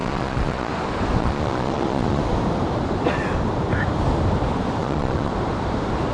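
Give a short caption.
Wind buffeting the microphone over steady ocean surf.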